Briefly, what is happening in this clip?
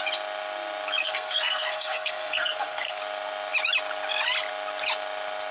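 Small metal and plastic printhead parts being handled and fitted by hand.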